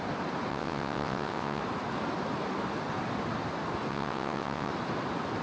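Mountain stream rushing: a steady, even wash of running water.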